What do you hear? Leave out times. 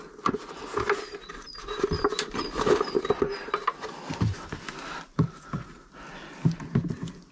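Irregular clicks, knocks and scraping of hands-on work, with a small bird chirping in short repeated notes in several runs.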